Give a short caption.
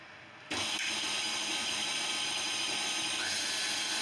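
Tilt-head stand mixer.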